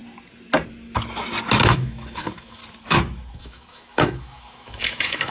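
Handling noise: about five sharp knocks and clunks of things being moved about, the loudest about two and three seconds in, with a brief rustle near the end and a faint steady hum underneath.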